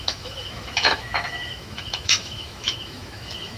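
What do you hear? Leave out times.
A few sharp clicks and taps of handling.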